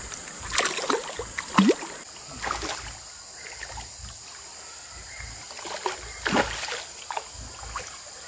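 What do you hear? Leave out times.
Hooked patin catfish splashing at the river surface as it is played on rod and line: several separate splashes.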